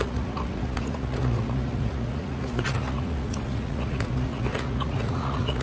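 Plastic spoon scraping and tapping in a paper cup of soft-serve chocolate-caramel sundae, with wet mouth and eating sounds: irregular small clicks and scrapes. Under it runs a steady low hum, louder than the eating sounds.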